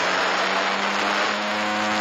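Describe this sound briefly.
Ford Focus RS mk1's turbocharged four-cylinder, with a decat manifold and Milltek exhaust, running under load on a roller dyno, its revs climbing slowly and steadily. A steady rush of air from the dyno's cooling fan runs underneath.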